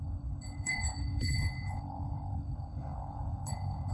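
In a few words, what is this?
fishing bell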